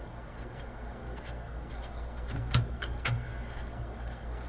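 Trading cards being handled on a table: a few soft clicks and taps as cards and packs are moved and set down, the sharpest a little under three seconds in, over a steady low hum.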